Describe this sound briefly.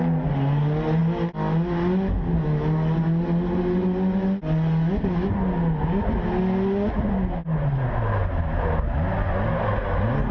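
Drift car's engine heard from inside the cabin, held high in the revs and revving up and down through a drifting lap.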